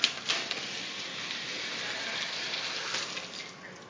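Cardboard packaging handled during unboxing: a few sharp clicks and knocks, then a steady scraping rustle for about three seconds as a boxed item is slid out of a cardboard shipping carton.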